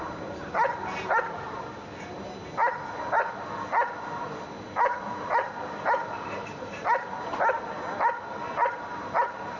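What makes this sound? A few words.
dog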